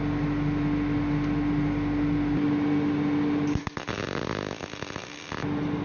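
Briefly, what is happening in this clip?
MIG welder tack-welding steel.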